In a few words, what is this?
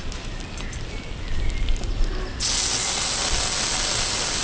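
frying food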